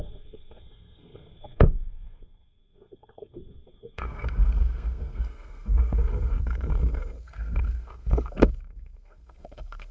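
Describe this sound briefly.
Underwater sound heard through a submerged camera.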